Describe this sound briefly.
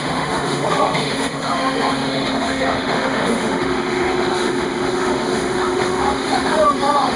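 Crown Supercoach Series 2 bus engine running steadily under way, heard from inside the passenger cabin.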